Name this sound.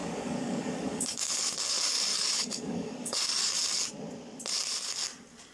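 angle grinder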